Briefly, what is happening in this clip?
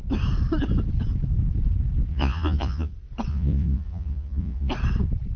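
A person coughing hard several times, in short bursts, over a heavy low rumble.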